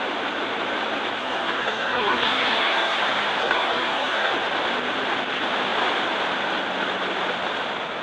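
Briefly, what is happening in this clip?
Sport quad (ATV) engine running while riding.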